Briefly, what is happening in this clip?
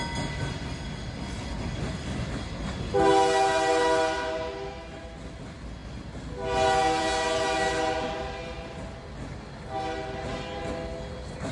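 Diesel locomotive's multi-tone air horn sounding a series of long and short blasts for a grade crossing, about half a dozen.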